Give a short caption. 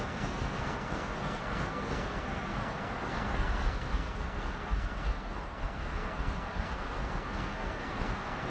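Steady road noise of a car driving at speed, heard from inside the cabin.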